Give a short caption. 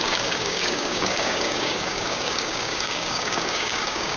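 Swimming-pool water sloshing and lapping against the pool edge, faint, with many scattered small slaps: waves set going by a distant magnitude 7.2 earthquake.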